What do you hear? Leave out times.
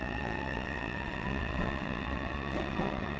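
Taipei MRT train pulling out of an underground station: the traction motor whine rises steadily in pitch as it accelerates, over steady high tones and wheel rumble.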